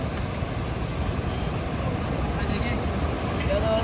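Steady noise of sea surf washing onto a beach, heaviest in a low rumble. Faint voices come in near the end.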